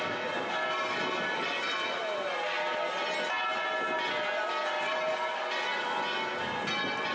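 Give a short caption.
Church bells ringing in a continuous peal, many bell tones overlapping, over the murmur of a large crowd.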